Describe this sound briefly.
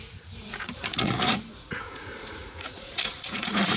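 Light knocks as a small all-metal model air compressor is handled on a workbench.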